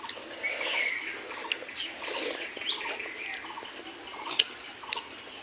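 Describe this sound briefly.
Eating sounds: soft clicks and smacks of chewing and of fingers mixing rice and curry on a steel plate, with birds chirping now and then in the background and a steady high-pitched whine.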